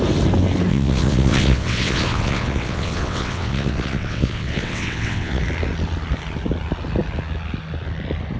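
Light propeller airplane at takeoff power, lifting off and climbing away: a steady propeller drone that grows fainter as it recedes.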